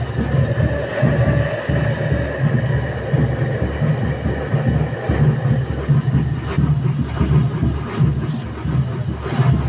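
Tower of fountain fireworks burning with a continuous low, rumbling roar that pulses unevenly. A faint steady whistle runs through roughly the first half.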